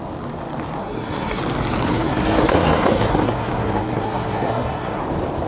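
A car driving past on a cobblestone street, its tyre noise swelling to a peak about two and a half seconds in and then easing back to a steady traffic hum.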